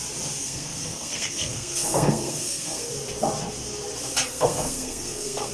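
Sponge scrubbing a stainless steel sink, a steady hissing rub with a few light knocks against the metal, the most distinct about two and four and a half seconds in.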